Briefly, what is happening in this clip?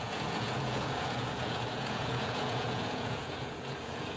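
Hornby Dublo model train running on three-rail metal track.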